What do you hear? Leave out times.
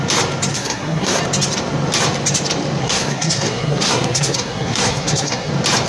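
Automatic stuffed-pasta forming machine running as it makes casoncelli.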